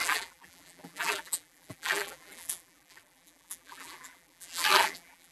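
Milk squirting from a cow's teats into a partly filled pail during hand milking: a short hissing swish with each squeeze, irregularly about a second apart, the loudest two near the end.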